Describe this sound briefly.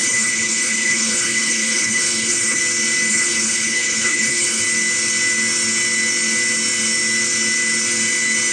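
Five-axis CNC machining centre milling a metal block with an endmill while its trunnion table tilts and rotates: a steady high spindle whine with cutting hiss.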